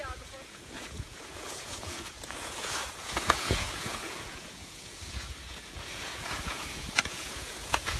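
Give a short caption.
Wind buffeting the microphone of a camera carried by a moving skier, over the hiss and scrape of skis on packed snow, rising and falling in gusts.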